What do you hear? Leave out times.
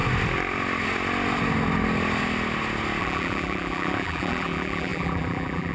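Yamaha sport quad's engine running hard while riding on sand.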